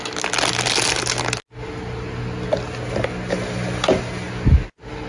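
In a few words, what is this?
plastic bag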